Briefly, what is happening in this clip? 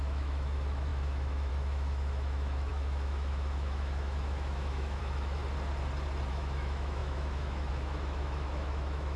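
Diesel engines of the Kawasemi Yamasemi, a converted KiHa 47 railcar, idling at the platform: a steady, loud low drone.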